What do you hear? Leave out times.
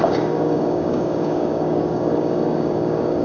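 Steady low electrical hum of room tone.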